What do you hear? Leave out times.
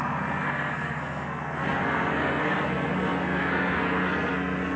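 Single-engine military trainer aircraft's engine droning in flight.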